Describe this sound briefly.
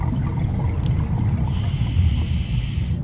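Underwater sound of a scuba diver breathing through a regulator.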